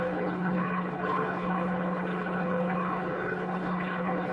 Schloßberg, Graz, Österreich - Car-alarm, clocktower and church-bells at 7 oclock
The internal condenser-mics of my fieldrecorder (H4N Pro) were used. The device stood on the stonewall around the clocktower on a small stand and pointed south-west.
It was a sunny morning, which was particularly silent at first, because of the corona-virus lockdown. All of a sudden the alarm of a car standing somewhere far away began to beep loudly, and the noise overlaid the whole area around the "Schlossberg" and "Hauptplatz". Shortly after the alarm had stopped the curch-bells of Graz began to ring at 7 o'clock in the morning, together with the bells of the clocktower immediately behind me. After the churches went quiet again, I stopped the recording.